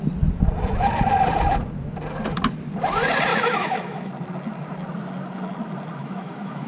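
Brushless motor and geared drivetrain of an Axial UMG10 RC rock crawler whining under throttle in two bursts as it climbs rock, the second rising and then falling in pitch. A sharp click comes just before the second burst.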